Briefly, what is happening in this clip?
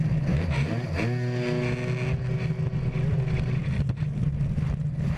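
Stand-up racing jet ski's engine running hard at speed, heard from on board, with the hiss of spray and wind.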